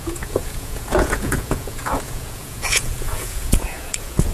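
Scattered light clicks and taps of desk handling, a few spaced over several seconds, over a low room hum.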